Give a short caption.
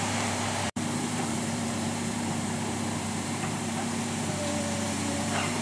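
Diesel engine of a Link-Belt 210 hydraulic excavator running steadily, its pitch shifting as the hydraulics take load, with crunches and crashes of wooden debris several times as the building is torn down.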